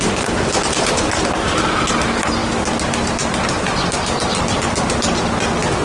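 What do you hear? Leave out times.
Wing claps of Russian tumbler pigeons flipping in flight.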